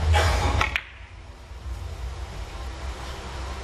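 A three-cushion billiards shot on a carom table: a short whoosh, then two sharp clicks just under a second in as the cue and balls strike. Then a quiet low hum while the balls roll.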